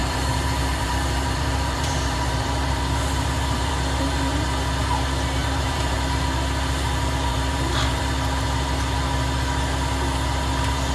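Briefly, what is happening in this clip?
Veterinary oxygen cage with nebulizer running during a cat's inhalation and oxygen therapy: a steady low mechanical hum with constant tones.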